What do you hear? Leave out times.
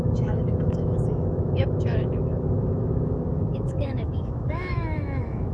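Cabin noise of a moving Ford Mustang: a steady low engine and road rumble with a steady hum.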